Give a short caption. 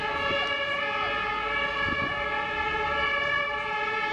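Street traffic and vehicle noise.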